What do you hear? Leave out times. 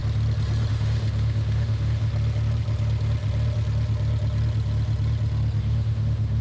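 Ford Escort RS Cosworth's turbocharged four-cylinder engine, converted to a big turbo, idling steadily.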